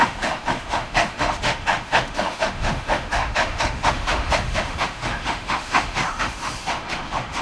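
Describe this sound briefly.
Strasburg Rail Road No. 89, a 2-6-0 steam locomotive, working hard with a rapid, even beat of exhaust chuffs that fades as it pulls away.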